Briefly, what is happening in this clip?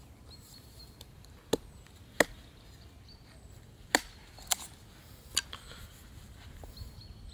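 Knife blade chopping into wood: about five sharp knocks, unevenly spaced, over a quiet background.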